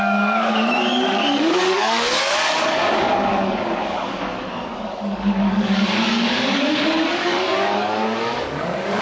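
Supercar engines revving and accelerating hard one after another in a concrete tunnel, with three steep rises in pitch. The first is a Lamborghini Aventador's V12 pulling away, and the last a Porsche 911 GT3 (991) flat-six.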